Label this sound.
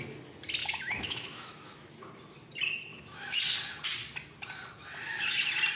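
budgerigar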